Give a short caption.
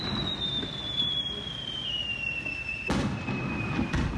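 Aerial fireworks going off: about seven sharp bangs at uneven intervals, each with a short echo.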